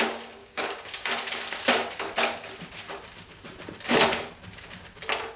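Shop debris (metal scraps, bits of cut pipe and steel, swarf, wood chips and paint flakes) rattling and sliding as a plastic 5-gallon bucket is tipped and emptied into a foil pan, with a louder clatter about four seconds in.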